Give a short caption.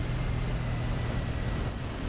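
Motorcycle engine running under way, its hum shifting in pitch a few times, with heavy wind rushing over the microphone.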